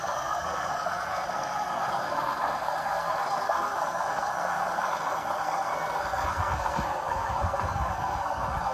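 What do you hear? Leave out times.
Radio-controlled WPL B36 Ural 6x6 scale truck crawling over dirt and rocks, its small electric motor and gearbox whining steadily.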